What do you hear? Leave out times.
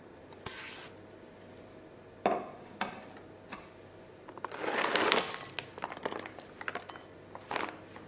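Kitchen handling sounds.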